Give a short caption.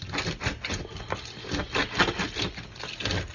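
Half a lemon being pressed and twisted by hand on an orange plastic reamer juicer set over a glass jar. The sound is a run of irregular short scrapes and clicks as the rind grinds against the ridged cone.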